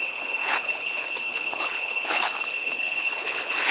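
Steady, high-pitched insect drone with two even pitches. Over it come a few short crinkling rustles of a small plastic snack wrapper being handled, the loudest near the end.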